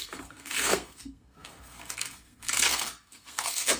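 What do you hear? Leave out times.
Hook-and-loop (Velcro) straps of an elbow brace being peeled open, several short rasping rips.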